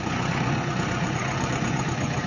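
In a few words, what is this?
engine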